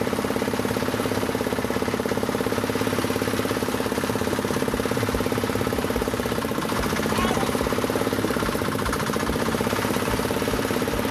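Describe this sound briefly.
A Toyama engine driving a small fishing boat, running steadily with a rapid, even knocking beat.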